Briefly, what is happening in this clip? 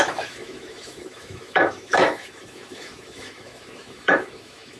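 Wooden spoon stirring sliced vegetables in a stainless steel sauté pan, knocking against the pan in a series of irregular sharp clacks.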